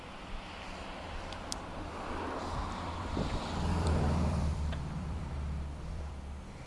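A car passing on the street alongside, its engine and tyre noise swelling to a peak about three and a half seconds in and then easing, over a steady low rumble.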